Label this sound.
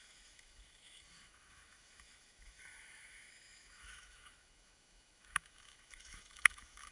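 skis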